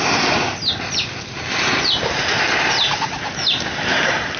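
Heaps of matchsticks burning under a fish on a wire grill, with a rushing hiss as the match heads flare that swells twice. Over it come about six short falling peeps from birds.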